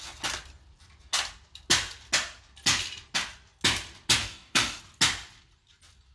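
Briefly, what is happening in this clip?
Sharp snapping and cracking as the plastic and wiring of a DJI FPV drone are broken and cut apart by hand with tools.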